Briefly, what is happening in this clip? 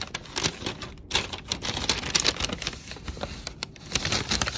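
Paper bag rustling and crinkling as a hand rummages inside it, with the plastic wrapping around the bread crackling.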